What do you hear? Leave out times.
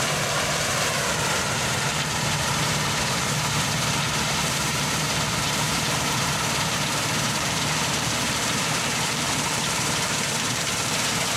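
Claas combine harvester working in the field under load: a loud, steady mix of engine and threshing-machinery drone, its pitch shifting a few times.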